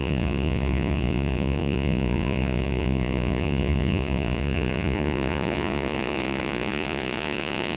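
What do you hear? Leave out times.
A 4WD combine harvester running steadily as its unloading auger pours threshed paddy into a trailer.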